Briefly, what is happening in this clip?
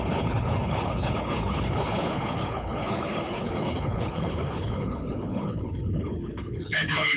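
Manila LRT Line 1 light-rail train running along its elevated track, heard from inside the carriage.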